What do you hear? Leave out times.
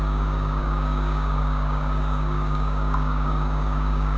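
Steady low electrical hum with a constant hiss, the background noise of the recording setup.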